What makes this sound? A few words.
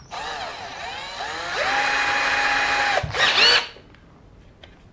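electric drill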